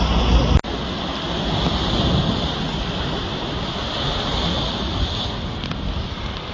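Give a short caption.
Sea waves washing against a rocky shore, with wind buffeting the microphone as a low rumble.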